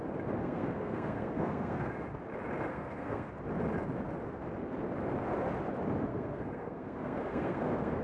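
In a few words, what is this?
skiing wind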